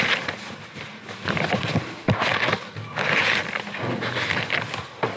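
Pages of a Bible being turned: irregular paper rustling with small clicks, and one sharp tap about two seconds in.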